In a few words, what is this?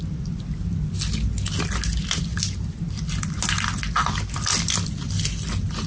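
slime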